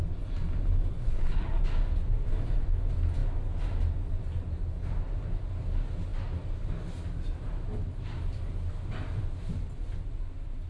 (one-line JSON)
{"title": "S+U Innsbrucker Platz - station elevator", "date": "2008-09-10 16:30:00", "description": "10.09.2008 16:30\nS + U Bahn Innsbrucker Platz, elevator (moves diagonally) up to the train platform.", "latitude": "52.48", "longitude": "13.34", "altitude": "37", "timezone": "Europe/Berlin"}